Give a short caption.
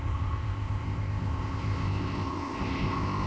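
An intermodal container freight train passing close by.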